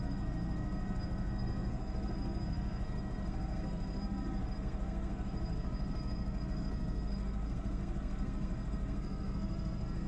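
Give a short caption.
Helicopter rotor and engine running steadily: a loud, constant drone with a thin high whine above it.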